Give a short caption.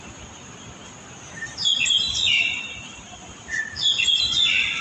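Small birds chirping.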